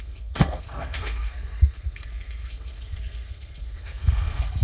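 Water running and trickling out of a slit in a vinyl waterbed mattress, with a few sharp knocks and bumps against the phone, about half a second in, near two seconds and again near the end.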